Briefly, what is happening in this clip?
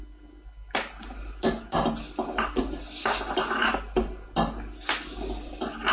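Small metal tools and parts clattering and scraping as they are handled on a workbench.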